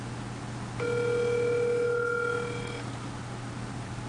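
Telephone ringback tone of an outgoing call, heard faintly from a phone: one steady ring about two seconds long, starting about a second in.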